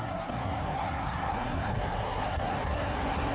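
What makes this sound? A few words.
train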